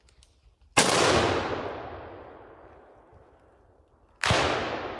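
Two rifle shots from a Sauer 303 in .300 Winchester Magnum, one about a second in and one near the end, fired at wild boar. Each is a sharp crack whose echo rolls away through the woods over a couple of seconds.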